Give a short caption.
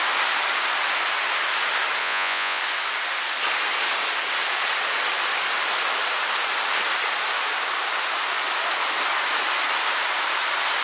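Small ocean waves breaking and washing up a sandy beach.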